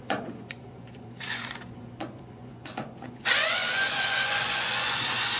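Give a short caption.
Knocks and clatter from a microwave casing being handled.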